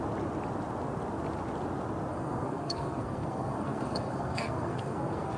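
Steady rumble of heavy rush-hour freeway traffic, with a few short, high bird calls about two and a half and three and a half seconds in.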